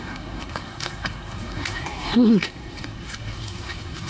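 Footsteps of a person hopping along a hopscotch grid on concrete pavement: scattered light taps and scuffs of shoes. A brief voiced sound about halfway through is the loudest moment.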